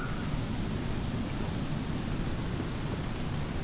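Insects droning in one steady high-pitched tone, over a low rumbling noise.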